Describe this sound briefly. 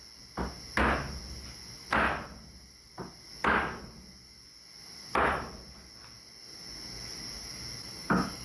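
A large heavy knife chopping raw chicken through bone onto a wooden table, about twenty sharp chops at an uneven pace, a few with a short metallic ring. Crickets trill steadily in the background.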